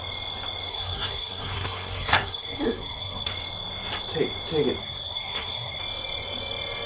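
Crickets chirping steadily in a regular rhythm, with a sharp click about two seconds in and a few brief low sounds.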